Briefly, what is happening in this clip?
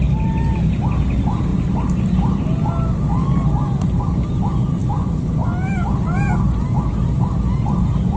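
Animal calls.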